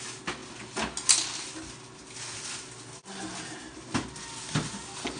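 Scattered light knocks and clatter of things being handled while a refrigerator is cleaned out, a few sharper knocks in the second half, over a steady low hum.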